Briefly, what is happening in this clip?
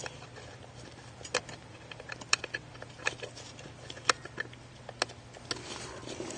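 Scattered small clicks and taps of a plastic brake light switch and its wiring plugs being handled and fitted by gloved hands, over a faint steady hum.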